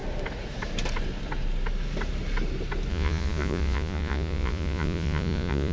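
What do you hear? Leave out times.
Heavy truck driving at highway speed, heard from inside the cab: a steady drone of engine and road noise.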